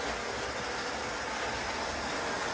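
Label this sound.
toy train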